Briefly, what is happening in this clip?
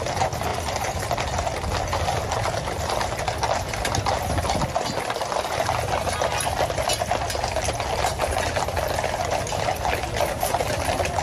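Hooves of many cavalry horses walking on a paved road, a dense, steady clatter of overlapping clip-clops.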